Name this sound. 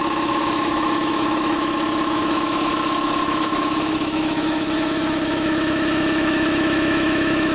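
air compressor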